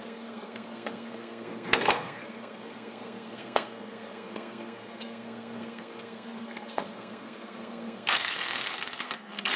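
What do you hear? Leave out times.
Hammer blows, metal on steel, on a flywheel puller to break a rusted flywheel loose on a 1995 Polaris Sportsman 400 two-stroke engine.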